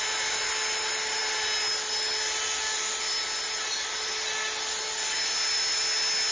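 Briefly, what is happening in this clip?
Small high-speed rotary carving tool with a burr bit running steadily, a constant high whine, as the burr grinds into wood.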